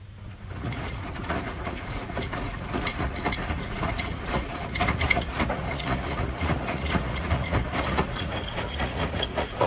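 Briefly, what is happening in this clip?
Miele front-loading washing machine in its wash cycle.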